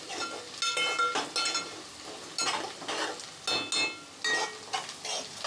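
A steel spatula stirring chopped onions frying in an aluminium pot: irregular metal-on-metal knocks and scrapes that ring briefly, over a steady sizzle of the frying.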